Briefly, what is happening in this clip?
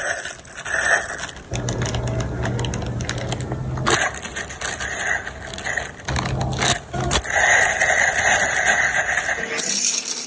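A thin plastic bag crinkling and dried onion flakes pattering and scraping onto an oven tray, in several rustling bursts.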